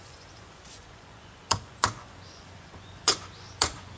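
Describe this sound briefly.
Hammer blows on a wooden fence, nailing boards: two strikes.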